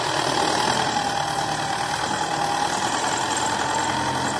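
Belarus 510 tractor's diesel engine running steadily under load as it pulls a tillage implement through a field.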